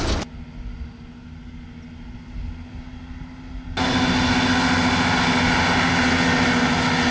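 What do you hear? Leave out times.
Farm machinery at work: diesel tractors and a self-propelled forage harvester running.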